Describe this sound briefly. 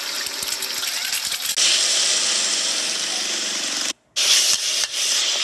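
Hot oil sizzling in a steel wok as chopped onion and chilli are stir-fried, with a metal spatula scraping and clicking against the wok.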